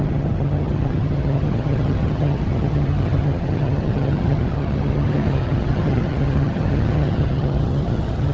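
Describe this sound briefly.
Steady roar of rushing water from Tegenungan Waterfall, with low rumbling wind noise on the microphone.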